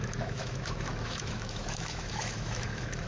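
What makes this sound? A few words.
boat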